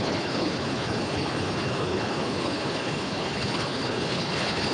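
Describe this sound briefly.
Jet airliner engines running: a steady, even rush of noise with a thin high whine held over it.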